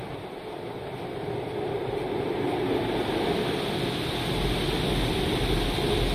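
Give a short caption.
Automatic drive-through car wash running around the car, heard from inside the cabin as a steady rush of machinery and water.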